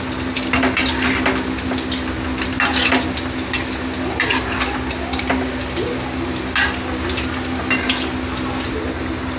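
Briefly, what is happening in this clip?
Semolina gulab jamun deep-frying in oil in an enamel kadhai, a steady sizzle.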